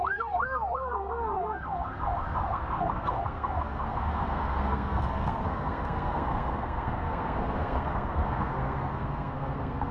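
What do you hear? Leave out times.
An emergency-vehicle siren sweeps down in pitch.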